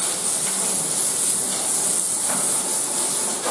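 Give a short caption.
Hand-held sink spray nozzle hissing steadily as a hard jet of water splashes over a whole catfish on a wooden chopping block and off the stainless steel sink.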